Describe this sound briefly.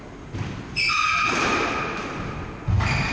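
Squash rally.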